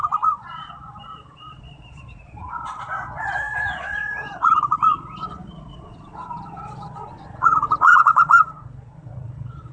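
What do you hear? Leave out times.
Zebra dove (perkutut) cooing.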